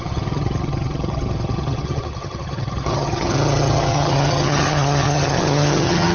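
Suzuki trail motorcycle engine running at low speed with rapid firing pulses. About three seconds in, the bike ploughs into a deep puddle: water sprays and hisses, and the engine note rises and holds as the bike pushes through the water.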